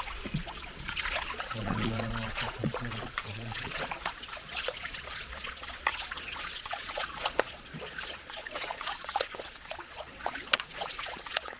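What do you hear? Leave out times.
Water trickling and lapping with many small, scattered clicks and splashes.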